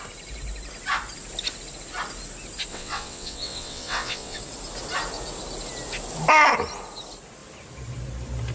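Wild animal alarm calls in woodland: a run of short sharp calls, then one louder wavering call about six and a half seconds in. A low steady hum comes in near the end.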